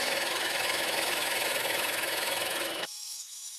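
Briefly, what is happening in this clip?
Milling machine's small end mill cutting G9 glass-reinforced melamine sheet, a steady gritty cutting noise with the spindle running.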